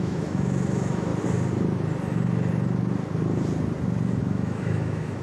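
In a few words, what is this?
cat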